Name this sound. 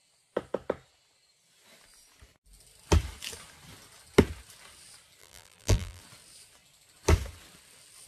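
chopping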